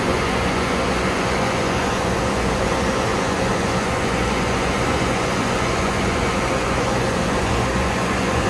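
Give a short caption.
Automatic car wash dryer blowers running: a steady, loud rush of air with a constant hum.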